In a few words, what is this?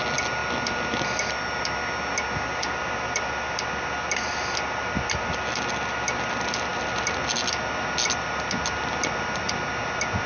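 flyback transformer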